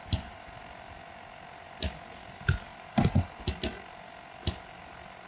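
Computer mouse and keyboard clicks: about eight short, sharp clicks at uneven intervals, two close pairs about three and three and a half seconds in, with quiet between them.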